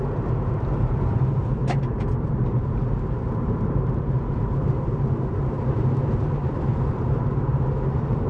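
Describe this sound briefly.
Steady road noise heard from inside a moving car's cabin: engine and tyre rumble on wet pavement, with a few sharp clicks here and there.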